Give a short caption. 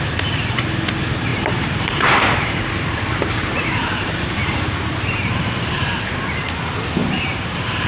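Outdoor background sound: a steady low hum under scattered faint short chirps.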